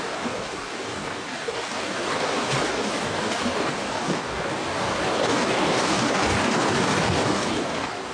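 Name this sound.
sea waves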